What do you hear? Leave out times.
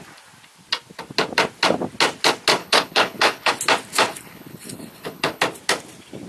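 Hammer nailing wooden roof boards.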